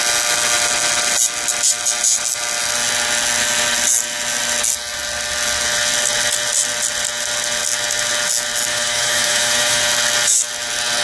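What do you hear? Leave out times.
Bare hard disk drive platter spinning with a steady whine of several tones.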